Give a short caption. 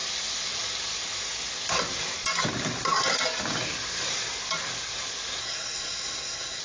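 Chopped bell peppers, tomatoes and onions sizzling in oil in a metal pot.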